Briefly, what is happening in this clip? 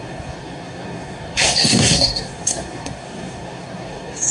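Cat shifting in a shallow cardboard box.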